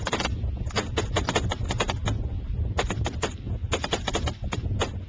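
Live rifle fire from several soldiers' assault rifles: rapid, irregular cracking shots, several a second, in clusters with short gaps. Wind rumbles on the microphone underneath.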